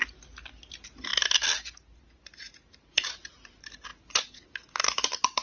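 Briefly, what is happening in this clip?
A metal needle scraping and picking along the grooves of a water-soaked black block, giving irregular crunchy scratches, clicks and short squeaks, with water sloshing in the bowl.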